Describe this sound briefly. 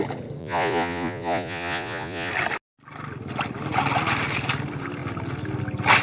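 Hands sloshing and splashing in shallow muddy pond water, with trickling and irregular splashes as the water is groped through and stirred.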